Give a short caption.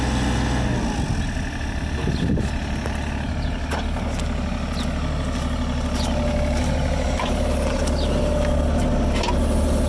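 Case CX36B mini excavator's diesel engine running steadily.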